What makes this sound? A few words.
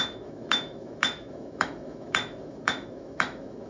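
hammer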